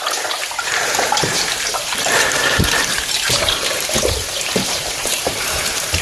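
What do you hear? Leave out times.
Water dripping and pattering in wet bush and at a cave mouth, many irregular small drips.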